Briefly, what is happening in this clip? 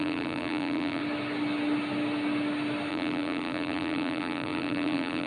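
Deep-hole gun-drilling machine running while boring gun barrels.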